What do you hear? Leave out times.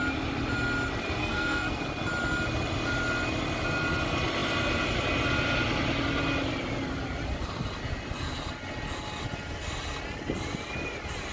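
A bus's reversing alarm beeping at an even pace over the low rumble of its engine running.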